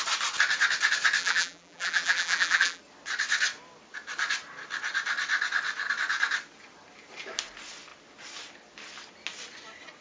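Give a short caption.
Small carved wooden piece being sanded by hand, the abrasive rubbed back and forth over the wood in a steady scratchy rubbing. It starts in short strokes, runs on continuously for a long stretch.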